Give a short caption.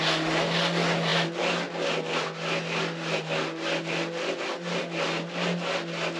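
A plastering trowel scrapes over fresh hemp-lime plaster on a wall in quick repeated strokes.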